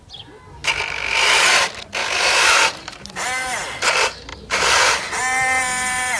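Huina RC excavator loading gravel: bursts of scraping and rattling stone, and twice the whine of its small electric motor, once rising and falling and once held for about a second near the end.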